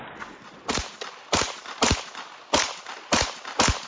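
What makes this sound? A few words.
pistol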